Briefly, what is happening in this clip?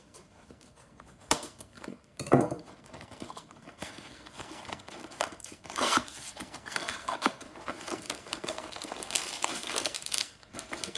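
A small cardboard Lego box being opened by hand: scattered sharp snaps and clicks as the tape seals are cut with a knife and the flaps pulled open.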